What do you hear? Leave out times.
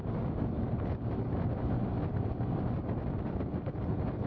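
A motor running steadily under heavy wind noise on the microphone.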